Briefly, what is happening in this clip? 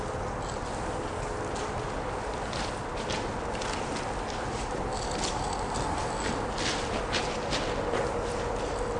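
Aerosol spray-paint cans hissing in short bursts against a concrete wall, repeated many times, over a steady background hum.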